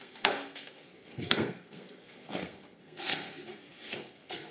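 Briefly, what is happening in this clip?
A dozen or so sharp clicks and knocks, irregularly spaced, from a two-slot stainless steel toaster being handled: bread set in its slots, its plug pushed into a wall socket and its lever pressed down.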